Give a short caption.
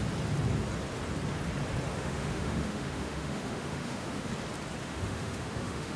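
Heavy rain falling steadily.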